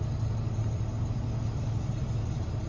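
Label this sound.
truck engine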